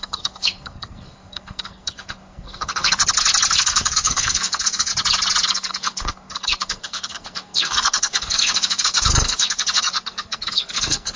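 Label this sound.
sparrow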